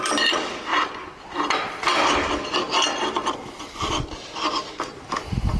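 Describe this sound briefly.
Steel truck frame rails being handled and worked at by hand: irregular metal clicking, scraping and rattling, with a few dull thumps.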